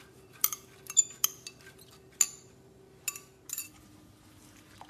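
A metal utensil clinking against a mixing bowl as scallions are stirred into bánh xèo batter: about six short, sharp clinks in the first four seconds, then only a faint steady hum.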